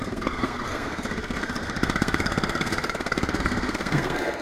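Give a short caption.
Modified riding lawn mower's engine running hard at speed, a loud continuous engine note that dips briefly a few times.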